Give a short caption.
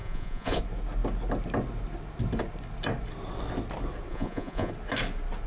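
Handling noise: a few sharp clicks and knocks from small hard parts being handled and fitted, with faint rustling in between.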